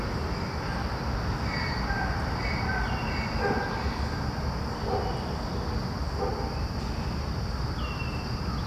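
Outdoor ambience: a steady low rumble with scattered short, high bird chirps and brief falling whistles throughout.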